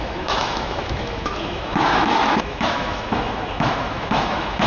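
Badminton rackets striking a shuttlecock in a fast doubles rally: sharp cracks about twice a second, loudest in a quick cluster about two seconds in.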